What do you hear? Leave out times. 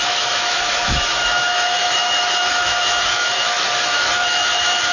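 Hair dryer running steadily.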